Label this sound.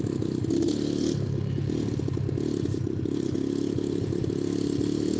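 dirt bike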